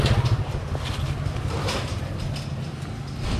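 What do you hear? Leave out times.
Honda motor scooter engine running steadily at low speed and idling.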